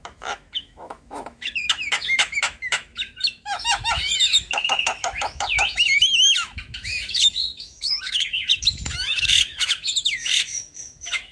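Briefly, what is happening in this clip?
Javan myna (jalak kebo) singing a long, varied chatter of rapid clicking rattles mixed with squeaky whistles and harsh notes.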